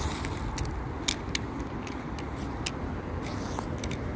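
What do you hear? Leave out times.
A balisong (butterfly knife) worked through repeated rollovers, its handles and pivot giving many light, irregular metallic clicks. Under them runs a steady low rumble of wind on the microphone.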